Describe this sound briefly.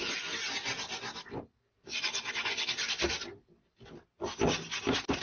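A workpiece being abraded by hand, sanded or filed, in about six stretches of continuous strokes with short pauses between.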